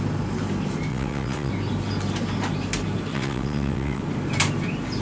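Steady low hum of a hall's room tone, with a few faint clicks and rustles scattered through it.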